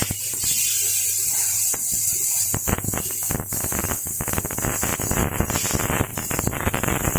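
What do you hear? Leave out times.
Arc welding on steel frame parts.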